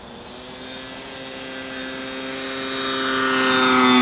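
OMP Super Decathlon 55-inch RC plane's electric motor and propeller on a low pass: a steady buzzing tone that grows steadily louder as the plane closes in, loudest near the end.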